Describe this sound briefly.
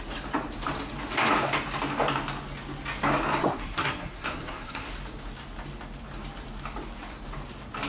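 Rats scrambling over a wire-mesh lid and glass tank.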